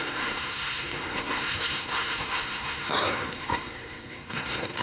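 Gloved hands rubbing and rustling on a paper shop towel, a soft, steady scratchy rustle with a sharper scuff about three seconds in and a few brief ones near the end.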